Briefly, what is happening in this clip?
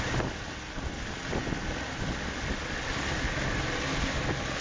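Outboard motor running at speed on a small aluminium boat, with water rushing in the wake and wind buffeting the microphone.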